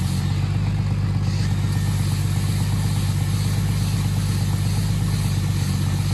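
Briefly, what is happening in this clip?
Jeep Cherokee XJ engine idling steadily in low gear, spinning the transfer-case output shaft, while an angle grinder cuts into the spinning shaft end in several on-and-off spells of high grinding hiss.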